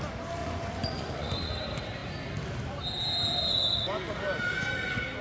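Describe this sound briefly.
Basketball bouncing on a gym's hardwood floor, with voices around the court.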